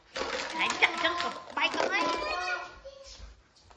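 Children's high-pitched voices shouting excitedly, the words not made out, dying down in the last second.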